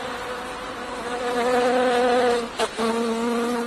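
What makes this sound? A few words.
bee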